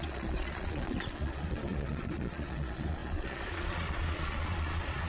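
Wind buffeting the microphone over low tyre-on-asphalt rumble from a Jetson Bolt Pro e-bike riding along a paved street, with a couple of light knocks about half a second in. About three seconds in, the noise shifts to a brighter hiss.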